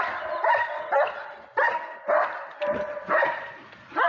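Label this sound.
dog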